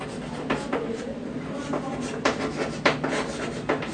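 Chalk scratching on a blackboard as a word is written by hand: a run of short, faint, irregular strokes.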